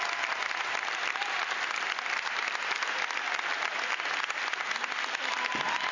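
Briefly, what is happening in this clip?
An audience clapping steadily.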